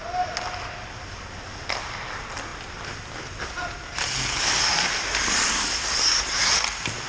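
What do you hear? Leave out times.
Ice hockey in play on a rink: skate blades scraping the ice, many short sharp clacks of sticks and puck, and faint shouts from players.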